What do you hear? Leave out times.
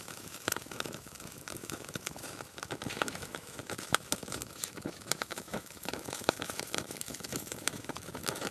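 Wood fire crackling and oil sizzling in a pan on a Firebox folding stove, a dense run of small pops and crackles.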